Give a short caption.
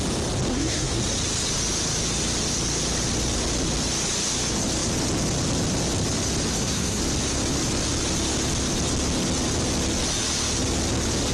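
Kart engine running hard at racing speed, heard loud and steady from a camera mounted on the kart, its pitch wavering as the throttle changes.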